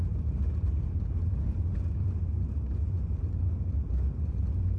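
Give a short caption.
Cabin sound of an Emirates Airbus A380's takeoff roll, heard from a window seat over the wing and main landing gear: the jet engines at takeoff power and a heavy, steady runway rumble from the wheels.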